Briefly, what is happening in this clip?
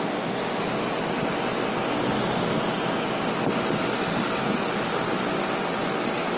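A Carrier Performance Series 2-ton central air conditioner's outdoor condensing unit running steadily, its condenser fan blowing air up through the top grille: an even rushing noise with a faint steady hum.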